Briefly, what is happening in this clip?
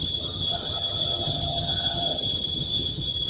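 Steady high-pitched insect buzzing, a continuous chorus that never breaks.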